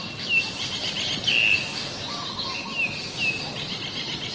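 A series of short, high chirping calls, some dropping in pitch, repeated at uneven intervals with the loudest about one and a half seconds in, over a steady background of insects buzzing.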